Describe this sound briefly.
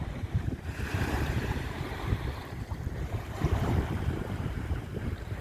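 Wind buffeting the microphone over small waves washing onto a sandy beach.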